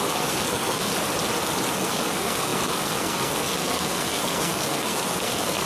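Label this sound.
rain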